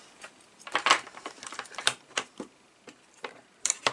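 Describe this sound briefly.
Irregular light clicks and taps of card stock and clear acrylic stamp blocks being handled on a craft desk, about a dozen scattered through.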